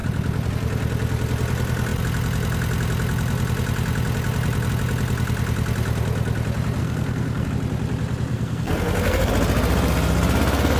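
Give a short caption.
A small tractor's engine running steadily while pulling a three-point disc harrow through soft ground.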